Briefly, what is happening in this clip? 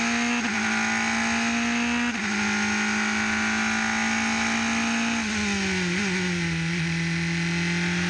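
Formula 3 racing car's four-cylinder engine heard onboard at racing speed. It pulls hard through the gears with quick upshifts.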